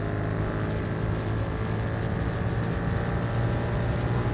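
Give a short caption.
Royal Enfield Continental GT 650's 648 cc parallel-twin engine pulling at high speed.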